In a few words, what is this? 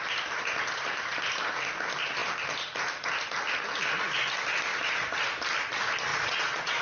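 audience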